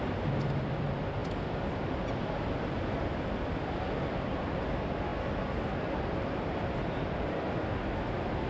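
Steady din beside a Mumbai local electric multiple-unit train standing at a platform, the train's running hum blending with platform crowd noise. A brief low drone comes in about half a second in.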